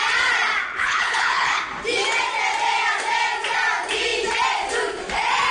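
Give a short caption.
A group of children singing a chant together at full voice, clapping along.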